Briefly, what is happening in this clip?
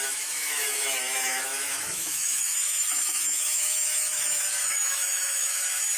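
Electric angle grinder running at high speed against the edge of a plywood panel, a high whine whose pitch wavers up and down as the disc is worked along the wood.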